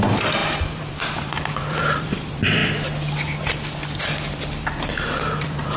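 A short hummed voice at the very start, then scattered light clicks and taps from a canvas watch strap and a plastic ruler being handled, over a faint steady low hum.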